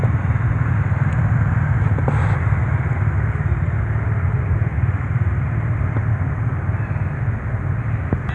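Steady outdoor low rumble with a hiss over it and a few faint clicks; no clear animal call stands out.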